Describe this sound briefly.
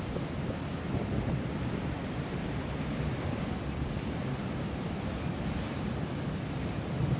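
Heavy storm surf breaking against a stone pier wall: a dense, steady rush of water and spray, swelling a few times as bigger waves hit. Strong wind buffets the microphone.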